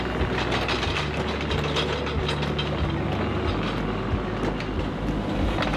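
A Kubota mini excavator's diesel engine runs steadily as the machine travels on its tracks, with continual clanking and rattling from the tracks and undercarriage.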